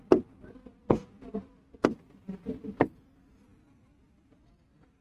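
Hand tapping an interactive whiteboard screen: about five sharp taps over the first three seconds, with a faint low hum between them.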